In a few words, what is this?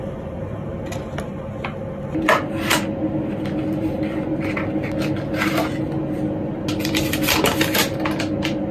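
paper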